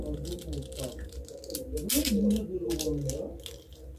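Small plastic clicks and rattles of a transforming Mecanimal dragon toy's parts being folded by hand into car form, the loudest click about two seconds in.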